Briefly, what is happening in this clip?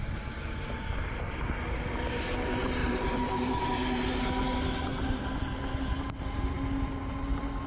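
Outdoor ambience with a steady low rumble.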